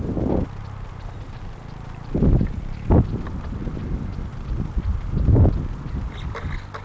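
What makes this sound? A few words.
wind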